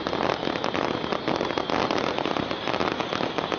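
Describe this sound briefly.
Aerial fireworks going off.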